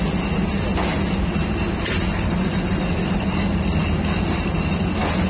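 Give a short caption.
Bread bakery's conveyor oven running: a steady mechanical rumble and low hum from the moving belt and oven machinery, with a few sharp clicks at irregular intervals.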